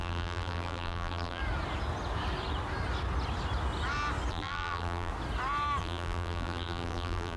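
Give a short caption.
Outdoor bird ambience.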